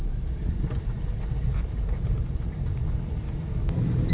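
Fiat 500 heard from inside the cabin as it drives off, a steady low rumble of engine and road. About four seconds in there is a click, and then a steady high warning tone starts: the seatbelt reminder, as the driver has not buckled up.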